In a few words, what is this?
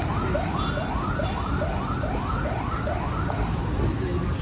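siren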